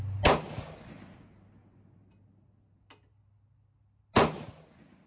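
Two gunshots from an AR-15 pistol fitted with a brass catcher, about four seconds apart, each trailing off over about a second. There is a faint click between them.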